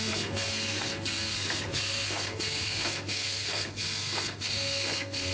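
PCB auto insertion machine running: a loud, steady hissing mechanical noise broken by short, regular dips about every two-thirds of a second.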